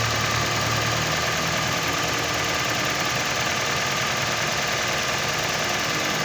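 Toyota Corolla AE101's 4A-FE 1.6-litre twin-cam 16-valve fuel-injected four-cylinder engine idling steadily. It runs very smoothly, with no sign of trouble.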